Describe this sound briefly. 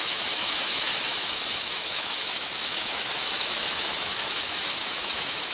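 About 10,000 metal BBs pouring down and piling onto a hard surface in one long, dense, steady rattling stream.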